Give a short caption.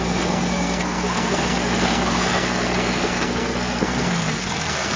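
Sailing yacht's inboard engine running at raised revs as the boat pulls away from the quay under power, the propeller churning the water.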